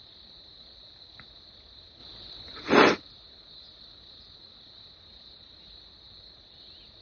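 Steady high-pitched insect trill, like crickets, running on under a pause, with one short, sharp intake of breath through the nose about two and a half seconds in.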